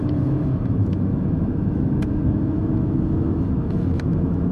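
Fire engine's engine running steadily, the sound mostly low-pitched, with two brief sharp clicks about two and about four seconds in.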